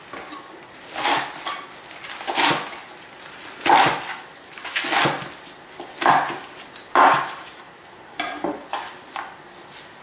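Chef's knife chopping a bunch of red orache leaves on a wooden cutting board: about six firm chops roughly a second apart, then a few lighter knocks.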